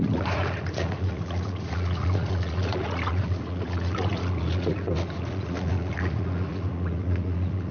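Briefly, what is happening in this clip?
Small boat's ambient sound.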